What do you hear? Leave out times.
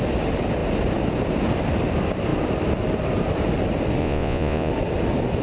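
A Ferrari F12berlinetta driving fast, heard through a camera mounted on the outside of the bodywork: a loud, steady rush of wind on the microphone, with the car's V12 engine and tyre noise underneath it.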